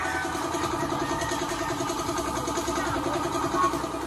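A small engine or motor running steadily at an even speed, a level hum with a fast, even pulse.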